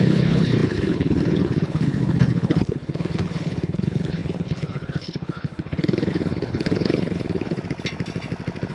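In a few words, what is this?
motorcycle engine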